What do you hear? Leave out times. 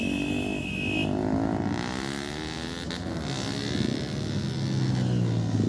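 Several motorcycles pulling away in a group, their engines revving up and down as they ride off past the camera.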